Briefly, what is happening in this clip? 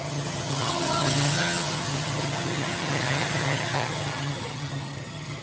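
A motor vehicle passing.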